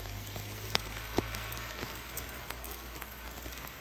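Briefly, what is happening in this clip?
Heavy rain falling steadily.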